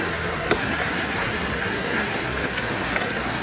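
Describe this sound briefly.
Steady rush of a shallow river's flowing water.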